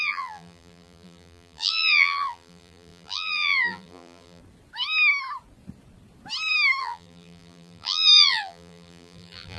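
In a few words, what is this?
kitten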